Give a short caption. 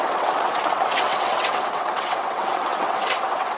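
Heavy rain falling on an RV, heard from inside as a dense, steady, pretty loud hiss.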